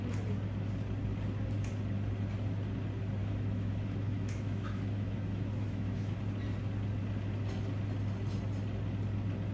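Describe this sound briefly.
Steady low mechanical hum of a running machine.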